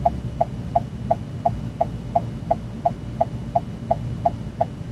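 Car turn-signal indicator ticking evenly, about three clicks a second, over a faint low rumble of the idling car inside the cabin.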